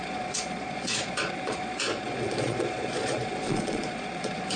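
Small sharp clicks and light rattles of a ground wire and screw being fastened to the sheet-metal housing of a T8 fluorescent light fixture, most of the clicks in the first two seconds. A faint steady hum runs underneath.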